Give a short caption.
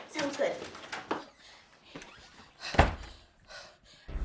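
A scuffle in a small room: a few light clicks.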